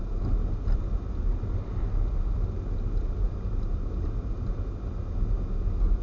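A car driving on a snow-covered road, heard from inside the cabin: a steady low rumble of engine and tyre noise.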